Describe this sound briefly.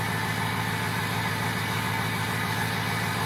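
Ford 6.0 Powerstroke V8 turbo-diesel idling steadily while warming up after a cold start.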